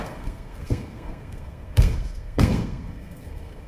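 Four thuds on tatami mats, spread over a few seconds; the third is the loudest and deepest, and a fourth follows close behind it.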